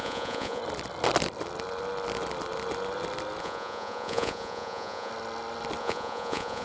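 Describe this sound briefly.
Motorbike engine running steadily while underway, with scattered sharp knocks.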